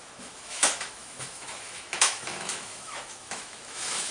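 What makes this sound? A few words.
knocks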